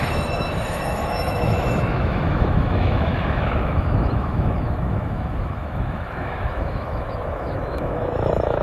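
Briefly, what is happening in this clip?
Single-engine aerobatic propeller plane flying past low.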